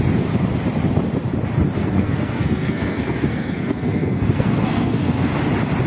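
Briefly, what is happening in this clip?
Sea waves breaking and washing up a pebble shore in a steady surf, with wind rumbling on the microphone.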